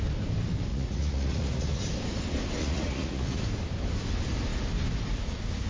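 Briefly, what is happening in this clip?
Double-stack intermodal container train of well cars rolling past close by: a steady, loud rumble of steel wheels on the rails with scattered clicks and clacks from the wheels and couplings.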